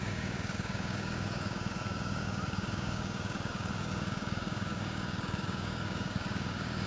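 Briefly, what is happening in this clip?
Small portable engine-driven water pump running steadily, its outlet pipes gushing muddy water.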